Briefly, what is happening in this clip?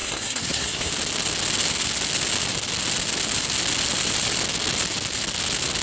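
Steady rush of airflow and engine noise from a Tecnam P2002 Sierra light aircraft descending on approach to land, heard through a camera mounted outside under the wing, so wind on the microphone dominates.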